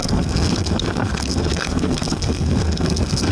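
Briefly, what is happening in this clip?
Gale-force wind, about 50 knots, blasting a windsurf board's camera microphone, over the rush of water and spray as the board sails fast through chop.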